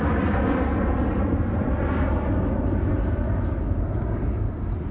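Boeing 737-800 airliner's CFM56 jet engines at takeoff power: a loud, steady rumble that recedes as the aircraft climbs away, its higher part thinning out.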